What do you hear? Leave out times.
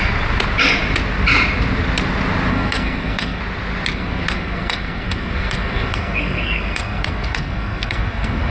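Machete blade chopping at a hand-held coconut.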